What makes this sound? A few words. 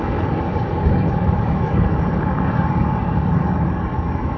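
vehicle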